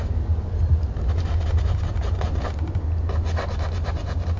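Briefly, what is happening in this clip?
Paintbrush bristles scrubbing oil paint onto a stretched linen canvas: three bouts of quick back-and-forth scratchy strokes, over a steady low rumble.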